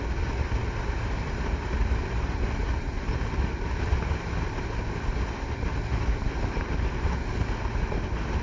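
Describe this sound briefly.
Triple-engine jet boat under way: the steady drone of its three Cummins marine diesels driving Hamilton water-jet pumps, mixed with rushing water and wind on the microphone.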